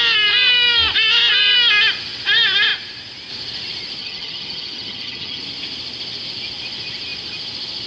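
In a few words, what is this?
animal calls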